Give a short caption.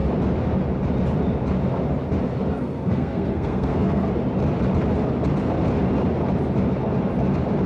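Fireworks going off in a dense, continuous crackle and rumble, loud throughout with no clear single bangs.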